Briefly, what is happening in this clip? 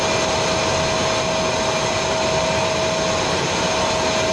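Cockpit noise of an L-29 Delfin jet trainer in flight: its single Motorlet M-701 turbojet runs at a steady setting under a rush of airflow. A constant whine sits over the noise.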